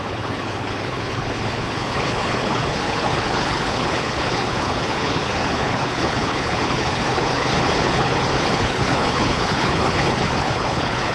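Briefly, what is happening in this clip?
Triumph Bonneville T120 parallel-twin engine running on the move under heavy wind rush over the microphone.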